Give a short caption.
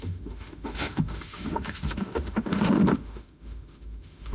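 Irregular knocks and thumps.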